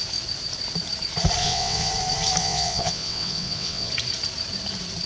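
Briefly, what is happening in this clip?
Insect chorus: a steady high-pitched drone.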